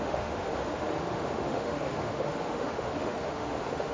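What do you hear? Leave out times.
Water flowing and splashing over and between rocks: a steady, unbroken rush.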